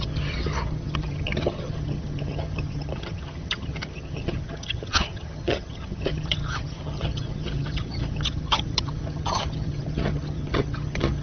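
A man chewing a mouthful of spicy Isan salad of chicken feet, mixed seafood and rice noodles close to the microphone: crisp crunching and biting clicks at irregular intervals.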